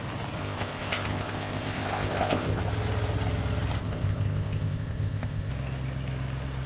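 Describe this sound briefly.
International Harvester Scout II's engine running as it drives along a gravel road.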